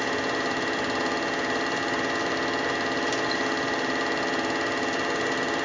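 Film projector running: a steady mechanical whir and clatter with a constant high whine, unchanging throughout.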